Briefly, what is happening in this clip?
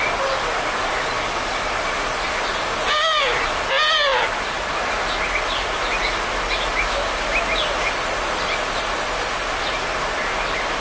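Birds calling outdoors.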